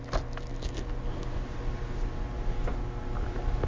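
Steady low room hum, with a few faint light clicks.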